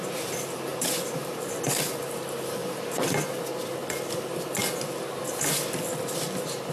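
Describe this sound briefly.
Hands rubbing butter into flour in a glass mixing bowl: soft, irregular rustling and scraping.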